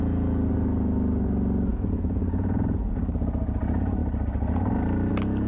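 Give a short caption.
CFMoto CForce 1000 ATV's V-twin engine running as the quad is ridden, its pitch rising and falling with the throttle several times.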